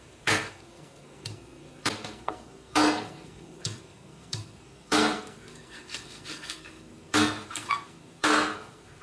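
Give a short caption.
Knife chopping through raw silver catfish on a plastic cutting board: about a dozen sharp chops at an uneven pace, each a hard knock of the blade against the board.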